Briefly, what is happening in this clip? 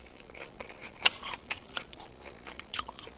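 Close-miked eating of a fast-food cheeseburger and fries: chewing and biting with wet mouth sounds and soft crunches, many short clicks and smacks throughout.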